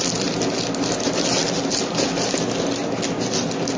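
Hands handling a smartwatch in its grey wrapping inside a small cardboard box: soft rustling with many small clicks and ticks, the sound of working the watch loose from its packaging.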